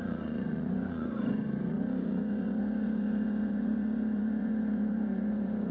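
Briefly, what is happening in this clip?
Can-Am Outlander ATV engine running while riding.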